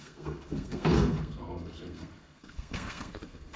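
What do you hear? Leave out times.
Footsteps over a rubble-strewn floor.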